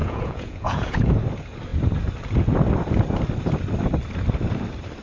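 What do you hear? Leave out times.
Wind buffeting the microphone as a mountain bike rides down a rough dirt trail, with frequent knocks and rattles from the bike over the bumps.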